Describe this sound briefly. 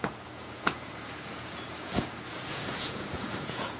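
Guinea pigs shifting about in dry hay.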